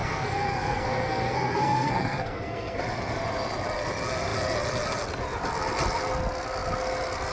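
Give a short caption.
Stark Varg electric dirt bike's motor whining, its pitch rising and falling as the throttle is opened and closed. Underneath runs a constant rough rumble and rattle from the bike and tyres on a rutted dirt trail.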